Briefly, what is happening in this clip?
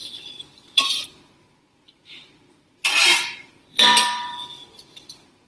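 A kitchen utensil clinking and scraping against cookware: a few separate knocks and a short scrape.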